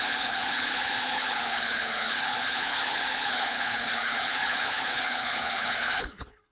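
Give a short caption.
GEPRC Cinelog35 cinewhoop's brushless motors and ducted propellers whining as picked up by the onboard camera's microphone, the pitch rising and falling with the throttle.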